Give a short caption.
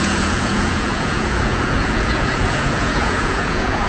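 Steady street traffic: the low hum of car engines and tyres on the road.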